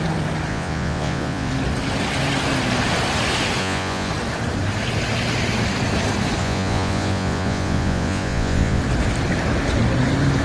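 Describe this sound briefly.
Sea waves breaking over and washing around shoreline rocks.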